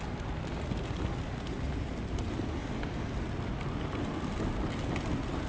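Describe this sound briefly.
Steady low rumble of a large airport terminal concourse, with a few faint ticks.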